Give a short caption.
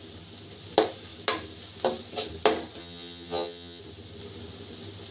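A metal spoon scraping and knocking around an aluminium kadhai as onion, capsicum and spices are stirred while frying in butter, over a steady sizzle.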